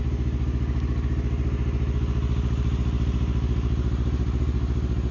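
2022 Yamaha YZF-R3's 321cc parallel-twin engine idling steadily through an aftermarket Akrapovič exhaust, with an even, lumpy beat.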